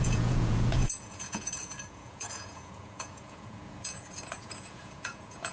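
A steady low hum stops about half a second in. After it, sparse faint metallic clinks: leftover zinc dross and steel clips from wheel balancing weights rattling out of a tipped stainless steel crucible onto the block.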